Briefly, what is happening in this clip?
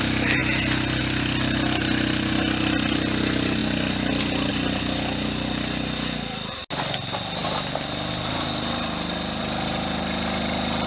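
Small motorcycle engines working along a rough dirt trail, their pitch stepping up and down as the riders throttle on and off.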